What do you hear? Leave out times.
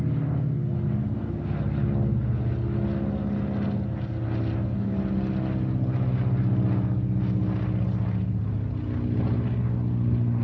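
Twin-engine propeller aircraft flying overhead, its engines running in a steady drone made of several tones that drift slightly against one another as it passes.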